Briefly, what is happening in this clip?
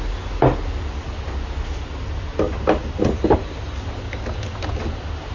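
Handling an espresso portafilter: two sharp knocks as it and the tamping tools are worked on the rubber tamping mat.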